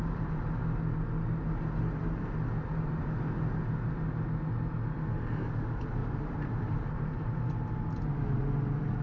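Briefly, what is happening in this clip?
JCB Fastrac 4220 tractor's diesel engine running at a steady pace as the tractor pushes a front snow plow along the road.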